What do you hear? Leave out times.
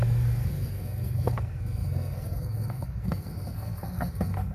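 Thin wooden stick scrubbing cleaning paste over a coin clamped in a metal holder on a wooden bench.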